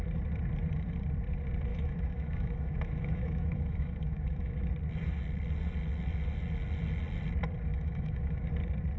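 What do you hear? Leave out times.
Wind buffeting the microphone of a camera moving at cycling speed: a loud, steady, low rumble with no let-up.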